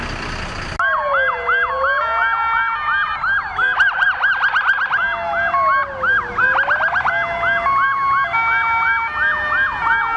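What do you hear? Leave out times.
Several emergency sirens from a departing convoy of fire engines and rescue vehicles, sounding together. Slow rising-and-falling wails, fast yelps and a hi-lo two-tone overlap.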